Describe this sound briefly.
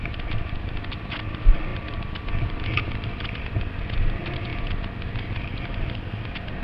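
Irregular clicking and rattling, heard close to the camera, over a faint low engine hum from a slowly ridden 1974 Honda XL 350 trail bike on a muddy track.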